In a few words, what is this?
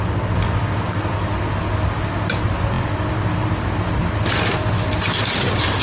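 paper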